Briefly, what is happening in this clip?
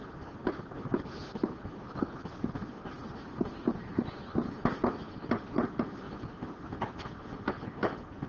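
Pen or stylus tapping and clicking on a writing surface as words are handwritten.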